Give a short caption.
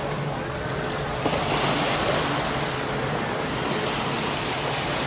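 Sea surf washing onto a beach in repeated surges.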